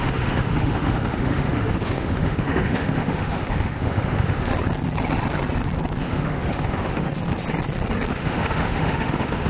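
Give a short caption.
Steady rumble of dense city traffic, car and motorcycle engines idling and creeping along, heard from inside a car.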